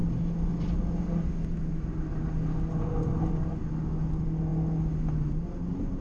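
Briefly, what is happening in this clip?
Hill-climb race car's engine heard from inside the car, pulling hard through the gears.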